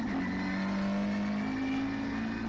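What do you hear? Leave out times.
Cupra TCR race car's turbocharged 2.0-litre four-cylinder, heard from the cockpit at full throttle, accelerating hard out of a slow corner with the pitch climbing and dropping back at each of several quick upshifts.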